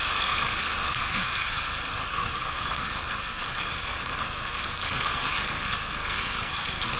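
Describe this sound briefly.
Whitewater of a river rapid rushing around a kayak.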